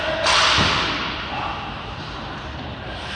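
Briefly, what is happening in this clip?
Ice hockey play: skate blades scraping and carving on the ice, with repeated sharp clacks and thuds of sticks, puck and boards.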